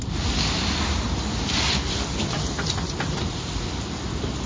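Water hissing steadily from a garden-hose spray nozzle as it sprays onto a dog's thick coat and wet brick paving, switched on a moment in.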